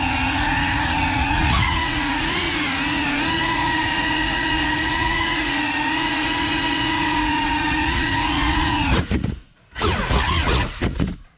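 GEPRC CineLog 35 FPV quadcopter's motors and propellers whining at a high pitch that wavers with the throttle, then holds steady and edges up. Near the end the whine drops away almost to silence twice, with short bursts in between, before picking up again.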